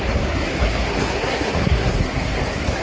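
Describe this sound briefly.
Shallow river riffle running steadily, the water rushing over stones and around a wader's legs, over a low rumble.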